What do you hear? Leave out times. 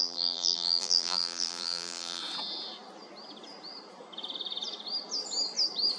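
European greenfinch singing.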